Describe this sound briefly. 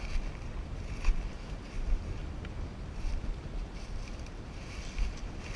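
Dry grass and corn stalks brushing and crunching against a walker's legs in uneven bursts, over a low rumble of wind on the microphone, with one sharp click late on.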